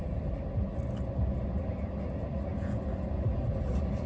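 A car's engine idling, a steady low rumble heard inside the cabin.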